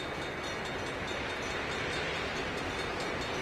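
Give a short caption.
Vintage diesel freight locomotives, a GP9RM and a GMD1, approaching far down the track: a steady low engine rumble with no horn.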